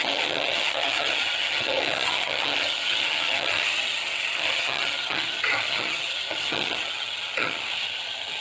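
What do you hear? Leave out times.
Sliced taro root (arbi) sizzling in oil with spice paste in a pressure cooker, stirred with a steel spoon that now and then clicks and scrapes against the pan.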